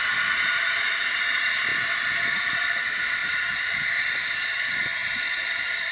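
Narrow-gauge steam locomotive hissing steam steadily as it moves slowly away, the hiss fading gradually.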